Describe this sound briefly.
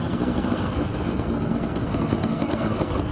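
Dirt bike engine running at low trail speed.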